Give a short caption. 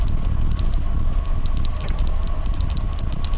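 Cab noise of a large vehicle driving on a wet highway in rain: a loud, steady low rumble of engine and road with a steady whine above it and many faint small ticks.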